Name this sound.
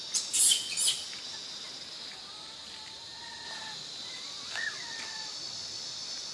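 insects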